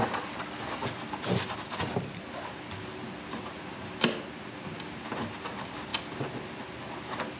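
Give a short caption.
Utility knife blade scraping and shaving the plastic burrs from the rim of a freshly drilled hole in a plastic barrel: irregular short scrapes and small clicks and knocks against the drum wall.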